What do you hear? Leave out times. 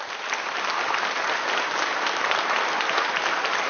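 Concert audience applauding.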